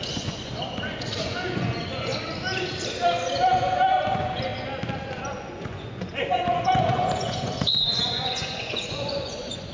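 Basketball game sounds echoing in a large gym: a ball bouncing on the hardwood court and players calling out over one another, with a short high-pitched squeak about seven and a half seconds in.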